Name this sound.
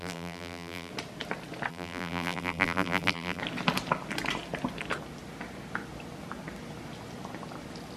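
simmering jam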